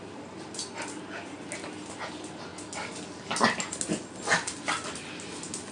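Papipoo dog (papillon-poodle cross) at play, making a run of short sharp noises and scrabbling on a wet tiled floor, loudest about three and a half and four and a half seconds in.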